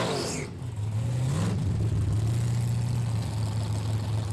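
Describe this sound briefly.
Fox-body Mustang drag cars idling at the starting line with a steady low rumble, the engines stepping up briefly now and then as the cars roll into the lanes.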